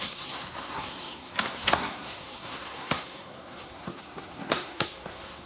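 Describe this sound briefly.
Gift wrapping paper and packaging rustling and crinkling as a present is unwrapped, with irregular sharp crackles throughout.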